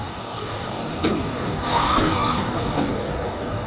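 Škoda class 182 electric freight locomotive rolling close past with a train of tank wagons, its wheels knocking sharply over rail joints a couple of times. A brief high squeal about two seconds in.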